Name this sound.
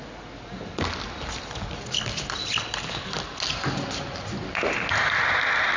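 table tennis ball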